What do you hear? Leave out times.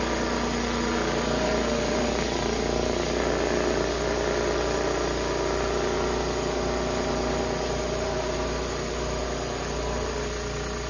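Pressure washer running steadily, feeding a 24-inch surface cleaner whose spinning spray bar blasts water onto wooden deck boards in a constant hiss.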